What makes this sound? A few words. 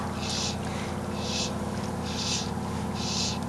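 insect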